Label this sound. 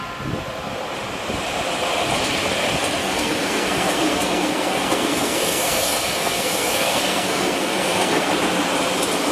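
train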